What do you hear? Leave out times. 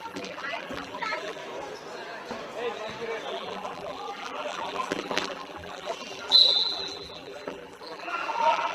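Sound of an indoor futsal game in a sports hall: voices of players and spectators echoing in the hall, with the sharp knocks of the ball being kicked and bouncing on the floor.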